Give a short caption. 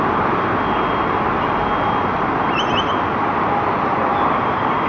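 Birds calling in short, sharp calls and squawks over a steady outdoor background noise.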